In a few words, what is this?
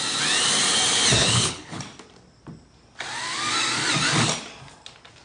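drill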